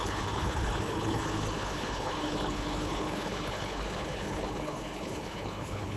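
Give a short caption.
Kubota M6040SU tractor's four-cylinder diesel engine running steadily under load as it pulls a disc plough through a flooded rice paddy.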